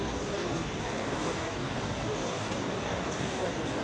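Loud crowd babble: many voices talking over one another at once, steady throughout with no pauses.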